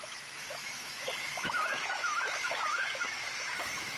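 Forest elephants sloshing and splashing faintly in a mineral mud pool, over a steady high insect hum. A short warbling call sounds from about two to three seconds in.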